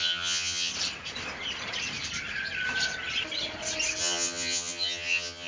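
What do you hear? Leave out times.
A flock of budgerigars chattering with continuous high chirps, with domestic pigeons cooing.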